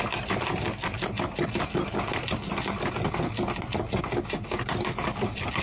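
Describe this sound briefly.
Small wire whisk beating runny egg-and-butter cookie batter in a ceramic bowl, a fast steady clatter of wires tapping the bowl's side.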